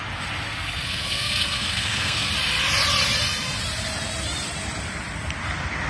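Racing quadcopter propellers whining as the quad takes off and climbs, over wind buffeting the microphone. The sound swells to its loudest about halfway through.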